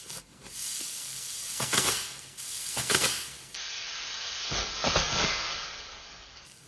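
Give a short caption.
Hands pressing, squishing and pulling slime, giving fast sticky crackles and clicks. The sound comes in a few short pieces with sudden cuts.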